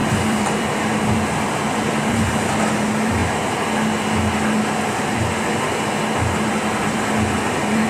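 Veneer peeling line machinery running: motors and conveyors giving a steady mechanical hum with a low, even beat about once a second.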